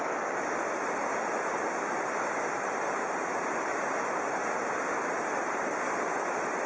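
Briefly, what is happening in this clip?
Multi-tiered waterfall cascading over rock ledges: a steady, unbroken rush of falling water.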